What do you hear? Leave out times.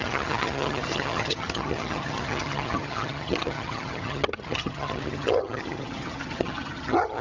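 A dog barking a few times, over a steady low hum and water trickling.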